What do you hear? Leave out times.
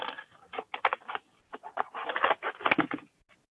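Crackling and rustling of a small piece of cardboard being handled and worked at a tabletop, in two bursts of quick clicks with a pause between, heard thinly over a video call.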